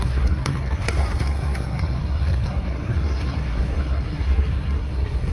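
Low, uneven rumble of wind buffeting a phone microphone outdoors, with a few faint clicks.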